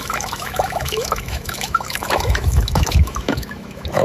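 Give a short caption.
Water splashing and trickling as small toy cars are dropped into a pool of water, with many small knocks and clicks.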